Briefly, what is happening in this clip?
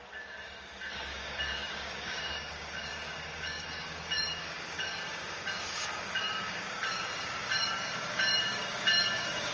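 Nathan Airchime K5LLA five-chime horn on a Norfolk Southern diesel locomotive.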